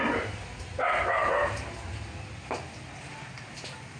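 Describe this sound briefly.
Calves mooing in a barn pen.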